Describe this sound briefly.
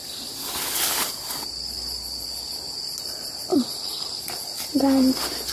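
Insects chirring with a steady high buzz outdoors.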